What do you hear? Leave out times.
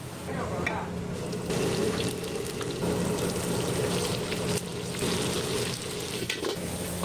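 Food frying and sizzling in a wok, with a metal spatula or ladle scraping and clanking against the pan, over a steady low hum.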